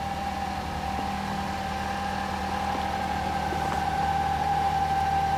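A steady mechanical hum with a constant high whine over it, growing slightly louder.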